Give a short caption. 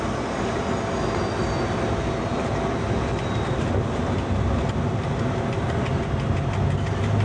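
FS E.656 electric locomotive heard from its cab, pulling away from a station stop.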